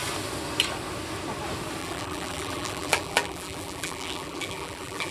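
Onion flower stalks and pork liver sizzling in a large metal wok while a metal spatula stirs and tosses them, with sharp clanks of the spatula against the pan about a second in and twice a little after three seconds in.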